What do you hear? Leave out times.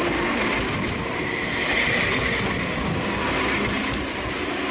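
Enoshima Electric Railway train passing close by at low speed on a sharp curve.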